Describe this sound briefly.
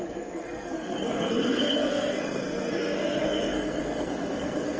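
Radio-controlled model wheel loader running, its motor and drive whining steadily, with the pitch rising and falling as it drives and works the bucket.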